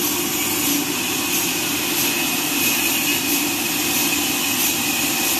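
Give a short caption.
Horizontal band sawmill running steadily while a neem log rides on its carriage, a constant mechanical drone with a high hiss.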